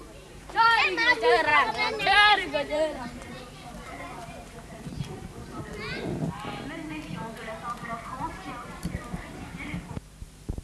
Unnamed Road, Markala, Mali - Turbo Quran 2
Turbo Qur'an 2 young boy recits surah